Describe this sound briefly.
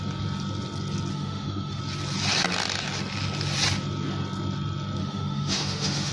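Clear plastic packaging crinkling several times as a squishy toy is squeezed through its wrapper, over a steady low hum.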